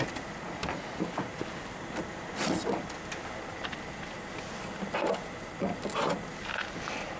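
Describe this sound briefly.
Quick clicks and clinks of small hard objects being handled.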